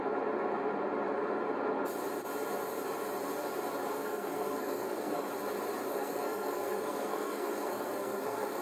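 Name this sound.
spray gun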